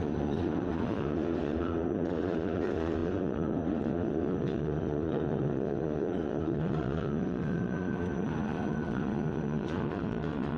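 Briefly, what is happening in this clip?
New York City subway train running along the track: a steady rumble of wheels on rail, overlaid by faint motor whine tones that shift in pitch as the train runs.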